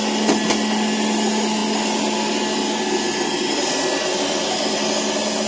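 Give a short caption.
SUPRA VCS-4093 robot vacuum cleaner running in auto-clean mode.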